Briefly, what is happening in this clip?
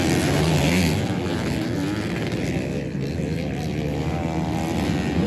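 Several racing motorcycle engines revving on a dirt track, their pitch rising and falling as the riders accelerate and shift through the circuit.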